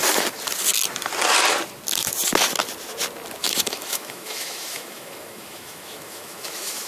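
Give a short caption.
Close handling noise: irregular crinkling and rustling of plastic card sleeves and cards being handled, with scattered clicks and knocks.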